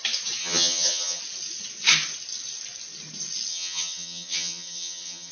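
Kitchen tap running steadily into a stainless steel sink while dishes are rinsed, with a few sharp clinks of dishes and cutlery, the loudest about a half and one and a half seconds in.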